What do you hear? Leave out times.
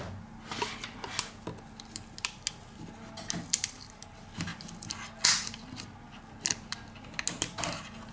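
Irregular light clicks, taps and scrapes of small hand tools working on an opened smartphone, over a faint steady hum.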